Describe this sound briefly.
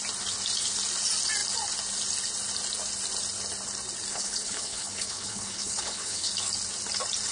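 Whole fish shallow-frying in hot oil in a wok: a steady sizzle with scattered pops and crackles, easing a little over time.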